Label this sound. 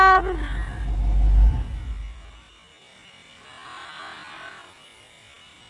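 insects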